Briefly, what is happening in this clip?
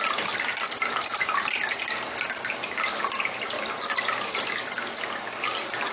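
A thin stream of water trickling into a shallow ceramic basin of water, a steady run of small irregular drips and splashes.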